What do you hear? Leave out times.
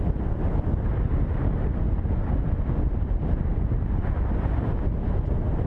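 Steady rush of wind on the microphone of a camera on a moving motorcycle, mixed with the motorcycle's engine and road noise.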